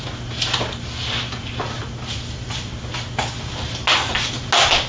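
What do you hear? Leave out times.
Scattered light clicks and rustles of someone moving about and handling large sheets of cardstock and foam board.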